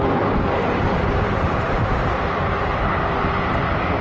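Airbus A400M's four TP400 turboprop engines and eight-bladed propellers running as the transport rolls on the runway after landing: a loud, steady propeller and engine drone.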